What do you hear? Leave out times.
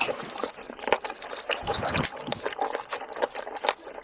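Close-up eating sounds: wet chewing and lip smacking of chicken curry and rice, with squelching as gravy-soaked rice is worked by hand.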